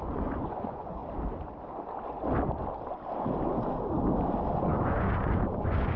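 Water washing and splashing around a surfboard, with wind and water buffeting a waterproof action camera's microphone at the surface in a heavy low rumble. The wash grows louder and brighter about four seconds in.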